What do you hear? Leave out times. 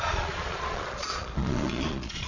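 Close-up chewing and crunching of raw green vegetables.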